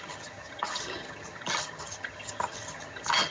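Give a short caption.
Kitchen utensils and dishes clinking and knocking on a countertop: a handful of separate sharp knocks, some with a short metallic ring.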